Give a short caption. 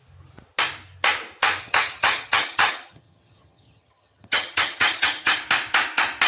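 Hammer striking a steel punch held on a thin German silver sheet, chasing the pattern into the metal: sharp metallic taps, each with a short ring. About seven taps come in a run.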